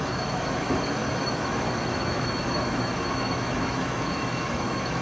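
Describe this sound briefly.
Train running steadily.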